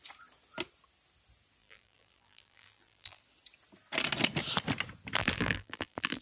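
Leafy tree branches rustling and cracking as a long-reach pole cutter works in them: a few light clicks early on, then a loud flurry of rustling and snapping about halfway through. Insects trill steadily throughout, and all of it cuts off suddenly near the end.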